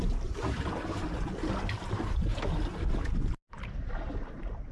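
Wind on the microphone and water sloshing around a small outrigger boat at sea, with a brief cut to silence about three and a half seconds in.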